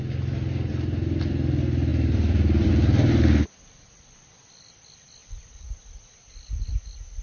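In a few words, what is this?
engine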